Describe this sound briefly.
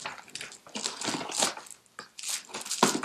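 Old torn seat cover being cut with scissors and ripped off a BSA Bantam seat base, making irregular tearing, snipping and scraping noises.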